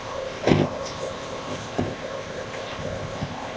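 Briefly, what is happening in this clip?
Vehicle noise from an SUV moving slowly and pulling up.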